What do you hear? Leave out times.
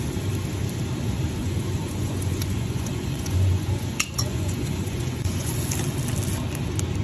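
Food sizzling in a frying pan with a steady hiss.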